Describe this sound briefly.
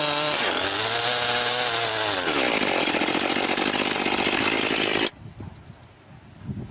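Chainsaw in a mini mill running at high revs, ripping lengthwise through a log.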